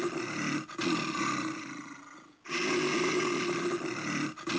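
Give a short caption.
Brown bear roaring.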